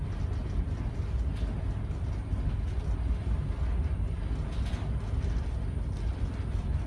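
Towboat's diesel engines running with a steady low rumble, heard inside the pilothouse.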